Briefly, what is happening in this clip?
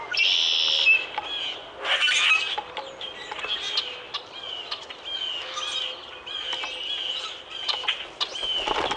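Common grackles calling in a near-constant high chatter, with a few short, sharp rustles among the calls.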